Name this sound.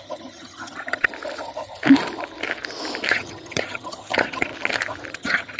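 footsteps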